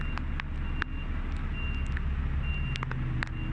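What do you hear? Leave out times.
Heavy flatbed lorry's diesel engine running, with a reversing alarm giving regular high beeps, and a few scattered sharp clicks.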